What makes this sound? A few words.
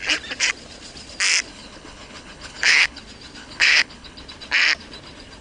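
duck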